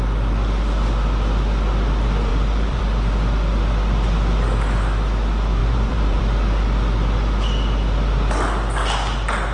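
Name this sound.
table tennis ball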